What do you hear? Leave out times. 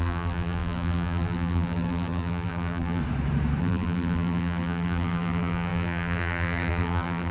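Heavy diesel tractor-trailer engines pulling loaded fuel tankers away, the engine sound rising and falling through gear changes, with road traffic going by.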